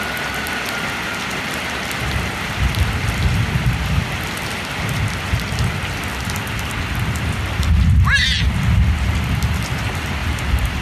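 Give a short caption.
Steady rain falling.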